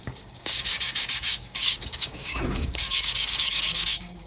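Polishing stick rubbed quickly back and forth over a black-primed plastic model rocket body, a dry, hissy scrubbing in runs of rapid strokes with short pauses between them. The seam is being polished back to see whether it has reappeared after settling.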